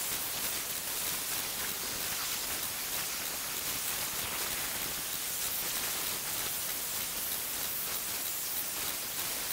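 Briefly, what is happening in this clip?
Random orbital sander running steadily on an epoxy-and-wood table top, a faint, even, hissy whir.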